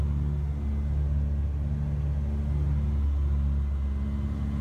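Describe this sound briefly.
Aircraft engines heard from inside the cockpit in flight: a loud, steady low drone with several pitched tones that pulse slightly.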